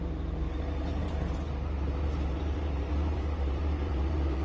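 Diesel engine of a Mitsubishi Fuso tow truck running steadily under load as it tows a bus, growing slightly louder as it approaches.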